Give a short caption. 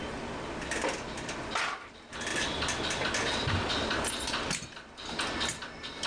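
Scattered light clicks and knocks from hands handling and turning a Stihl BG86 leaf blower's plastic impeller and fan housing, over a steady hiss.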